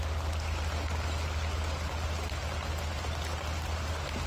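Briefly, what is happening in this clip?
Steady rain falling, a soft hiss with single drops ticking sharply here and there.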